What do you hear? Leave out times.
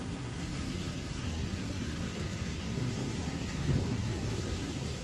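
Heavy rain falling steadily, with a constant low rumble underneath.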